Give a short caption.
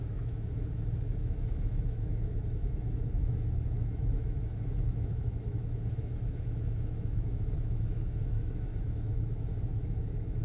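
Steady low rumble of a car driving at low speed, with engine and road noise heard from inside the cabin.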